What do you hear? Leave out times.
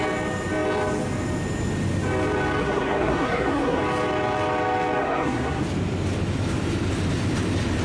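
Norfolk Southern diesel freight train's air horn sounding three long blasts with short breaks.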